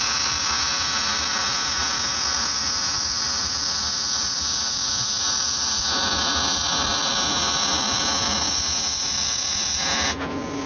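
Wire-feed (MIG) welding arc, a steady crackling buzz as a bead is laid on steel; the arc stops about nine and a half seconds in.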